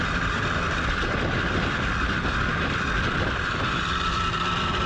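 A 50cc motorbike engine running hard up a steep climb: a steady high whine that sags slightly in pitch as it works, over a heavy rumble.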